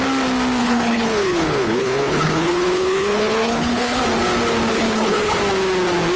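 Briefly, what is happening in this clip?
Honda 600 engine of a tubular-frame prototype racing car, heard from inside the cockpit, revving hard. Its pitch climbs and falls again and again, with several sharp drops as the driver lifts off and shifts.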